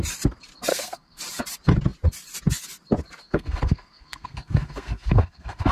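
Several short hisses of a WD-40 aerosol spray can in the first few seconds, among repeated knocks and clunks of a hollow black plastic airbox housing being handled, turned over and set down on a wooden workbench.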